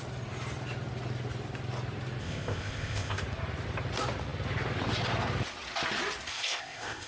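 A small engine running steadily with a low hum, which cuts off suddenly about five and a half seconds in. Scattered sharp knocks and clicks sound over it, the loudest about four seconds in.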